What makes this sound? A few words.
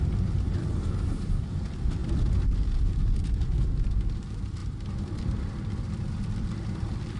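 car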